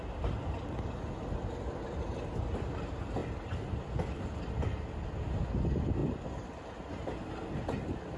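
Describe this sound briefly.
Train running on jointed track: a steady low rumble of the carriages with a regular clickety-clack of wheels passing over rail joints.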